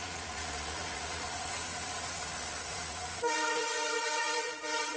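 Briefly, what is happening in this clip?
Passenger train passing close by, its locomotive rumbling past.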